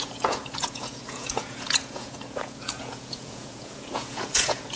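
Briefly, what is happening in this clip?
Close-miked chewing of sea hare: small wet clicks and squelches from a firm, sponge-like bite that doesn't crunch much, over a faint steady low hum.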